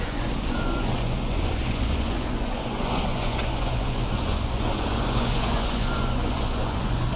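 Twin Yamaha 150 outboard motors running steadily in gear: a constant low hum with several engine tones, under the rush of churning wake water and wind on the microphone.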